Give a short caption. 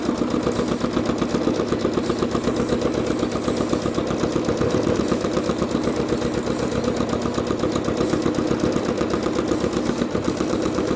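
Janome Skyline S9 sewing machine running steadily at speed during free-motion stitching: a fast, even rattle of needle strokes with no pauses.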